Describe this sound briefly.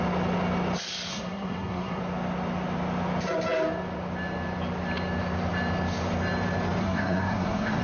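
MARC commuter train's diesel locomotive running with a steady low engine hum.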